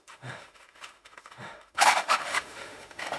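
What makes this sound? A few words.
match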